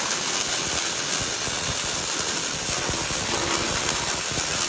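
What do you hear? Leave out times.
The welding arc of a PM400F welding machine burning along a metal seam, giving a steady hiss.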